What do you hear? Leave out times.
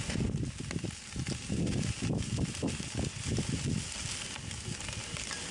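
Chicken thighs sizzling on the hot grate of a Weber kettle charcoal grill: a steady hiss with frequent sharp crackles and pops.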